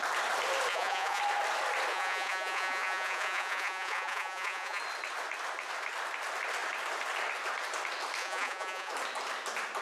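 A small crowd of wedding guests applauding, with one voice cheering about half a second in. The clapping is loudest at the start, then goes on steadily and dies away at the end.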